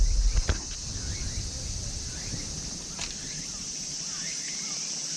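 Steady high chirring of an insect chorus, crickets by the sound of it, with a brief low rumble and a single knock about half a second in. Faint short chirps sound in the background.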